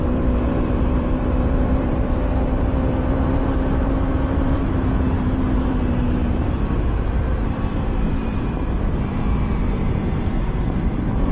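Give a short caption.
Kawasaki Ninja 300's parallel-twin engine running at a steady cruise, with heavy wind rush on the microphone.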